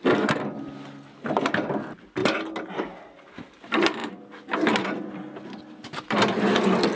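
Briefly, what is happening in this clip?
The rusty steel cutting deck of a riding lawn mower clanking and ringing as it is worked loose and pulled out from under the mower.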